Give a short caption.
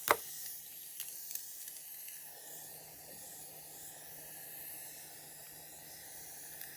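Foam hissing out of a balloon cut open at the tip.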